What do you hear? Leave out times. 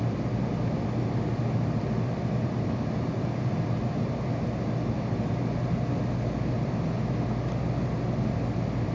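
Steady running noise inside the passenger cabin of a Kyushu Shinkansen N700-series train pulling out of a station and gathering speed.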